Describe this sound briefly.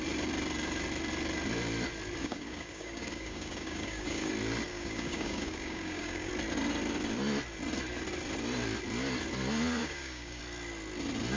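1986 Kawasaki KDX200's two-stroke single-cylinder engine pulling the bike along.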